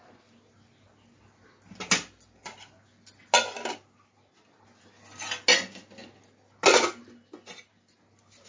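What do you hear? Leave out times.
A steel spoon scraping and clinking against an aluminium cooking pot while a curry is stirred, in scattered short clanks.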